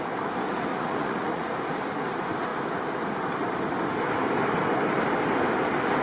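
Steady wash of surf breaking along the shore, growing a little louder about two-thirds of the way through.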